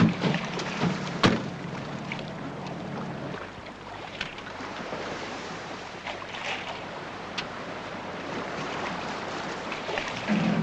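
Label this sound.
boat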